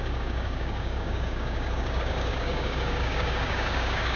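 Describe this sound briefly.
MAN TGX 480's D26 straight-six diesel engine idling steadily.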